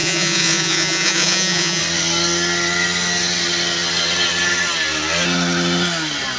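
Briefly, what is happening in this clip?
Motorcycle engine held at a steady high rev while standing in floodwater, over the hiss of heavy rain.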